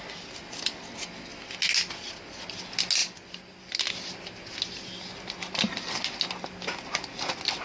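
A few sharp clicks and taps as a metal dumpling press and plastic dumpling moulds are handled on a worktop, with smaller ticks near the end. A faint steady hum sits underneath.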